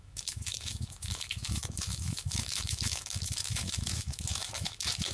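A small plastic condiment sachet from a sushi platter being crinkled and torn open by hand: dense crackling rustle starting about half a second in, with a sharper tearing crackle near the end.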